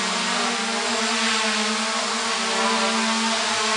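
SJRC F11S Pro 4K quadcopter's brushless motors and propellers buzzing steadily in flight, the pitch wavering slightly as it is steered left, right and back in sport mode.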